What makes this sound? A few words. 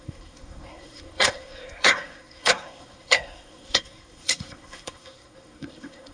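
tool strikes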